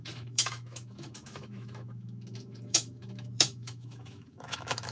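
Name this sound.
bolts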